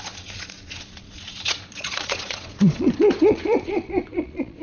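Plastic wrapping on a spool of welding wire crinkling as it is cut and pulled open. About two and a half seconds in, a man laughs in a run of short 'ha's that fade out.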